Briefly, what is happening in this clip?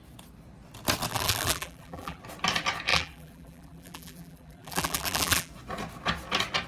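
A deck of oracle cards shuffled by hand: several short bursts of cards rustling and flicking against each other.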